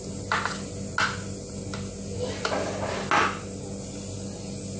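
Ceramic plates and bowls clinking against each other and the counter as salad vegetables are arranged on a serving platter: four or five separate knocks, the loudest a little after three seconds in.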